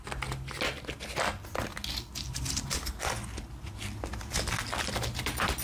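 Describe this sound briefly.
Hands working a plastic tube of effervescent vitamin tablets close to the microphone: crinkling, tearing and scratching of its wrapping and cap, with irregular sharp clicks and a few low bumps.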